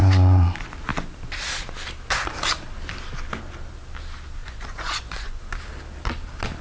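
Cards being slid across and laid down on a tabletop: soft swishes of card stock, with a couple of sharp taps near the end.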